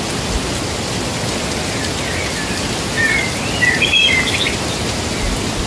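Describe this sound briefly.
Steady rushing water.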